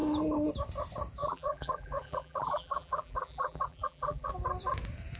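A hen clucking: one longer drawn-out call near the start, then a steady run of short clucks, about four a second, that stops shortly before the end.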